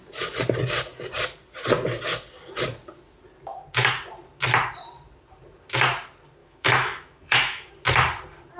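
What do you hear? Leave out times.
Knife cutting carrot and apple on a wooden chopping board in irregular strokes.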